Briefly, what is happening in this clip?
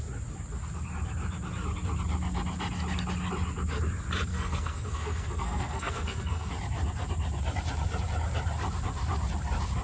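Two German shepherds panting hard while tugging on a rope toy, over a steady low rumble.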